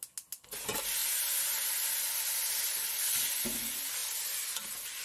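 Diced soup beef frying in hot sesame oil in a large stainless steel pot, starting suddenly about a second in and sizzling steadily while a wooden spoon stirs it, with a few low knocks of the spoon midway. It opens with a quick run of sharp, evenly spaced ticks, about six a second.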